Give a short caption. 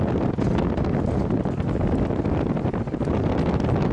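Wind rumbling on the camera's microphone, with the chatter of a crowd of people behind it.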